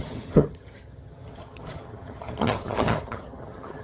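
A pantry cabinet door is unlatched and swung open, with a rattle and a knock about three seconds in. A dinette seat lid is set down near the start.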